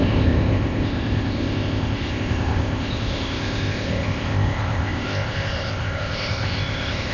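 Kobelco SK200-10 hydraulic excavator's diesel engine running steadily as the machine works, a continuous low drone with a faint held hum above it.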